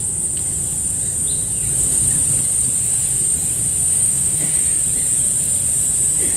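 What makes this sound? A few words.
insects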